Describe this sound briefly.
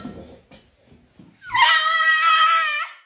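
A French bulldog howling.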